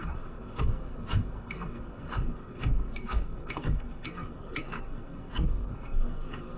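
Irregular small clicks and ticks, with a few louder knocks, as the threaded connector of a power cable is hand-screwed onto a port on the Meca500 robot's power supply block.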